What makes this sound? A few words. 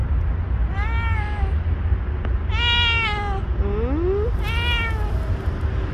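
cat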